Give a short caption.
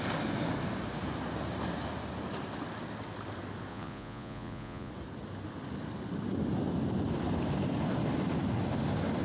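Ocean surf washing up a sandy beach around rocks, a steady rush of water.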